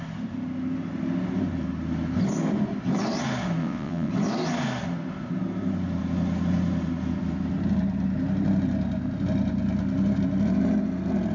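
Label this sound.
car engine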